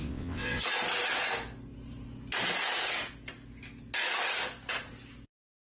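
Metal clattering like kitchenware knocking together, in three loud bursts with a shorter fourth, over a steady low hum; it cuts off suddenly near the end.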